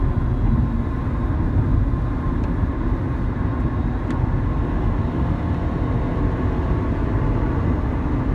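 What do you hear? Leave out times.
A 2012 Nissan Sentra 2.0 heard from inside the cabin as it accelerates from about 40 to 65 mph: steady road and engine rumble, with a faint whine that rises slowly in pitch.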